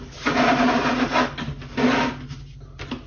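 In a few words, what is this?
monitor stand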